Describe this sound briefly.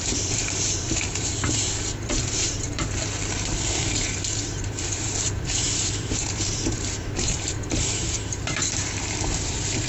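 A wooden spatula stirring and mashing a thick cooked-rice mixture in a stainless steel pot: faint squishing and scraping with irregular light knocks of the spatula against the pot.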